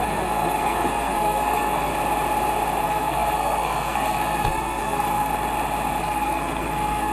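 A fire engine running steadily as it drives its water pump to supply a hose, an even engine noise with a thin, steady whine held throughout.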